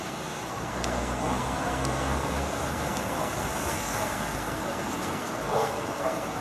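Steady outdoor background noise, with a low rumble that grows louder from about one to two seconds in.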